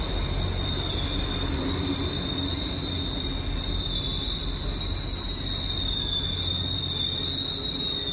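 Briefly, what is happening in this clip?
MBTA commuter rail train arriving at a platform.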